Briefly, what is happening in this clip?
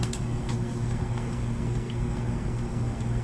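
Steady low electrical hum, with a few faint, irregular light ticks scattered through it.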